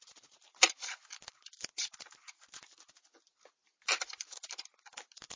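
Bolts, nuts and washers clicking and scraping as they are handled and threaded together by hand, a run of irregular light metallic clicks with a denser flurry about four seconds in.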